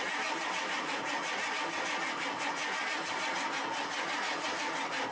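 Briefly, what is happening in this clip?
Starter cranking the cold 1991 Ford F-250's 7.3-litre IDI V8 diesel in a steady, even rhythm, with the engine not firing. It is a failed cold start after the truck has sat for a week.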